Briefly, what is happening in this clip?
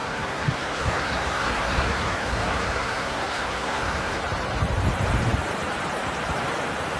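Heavy rain pouring steadily in a strong gusty wind, with the wind buffeting the phone's microphone in uneven low rumbles.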